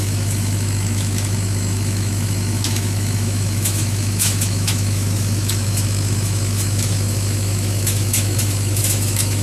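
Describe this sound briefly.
Steady low machine hum from a laser cutter's running equipment, with light scattered clicks of thin plywood ornaments being moved on its metal honeycomb bed.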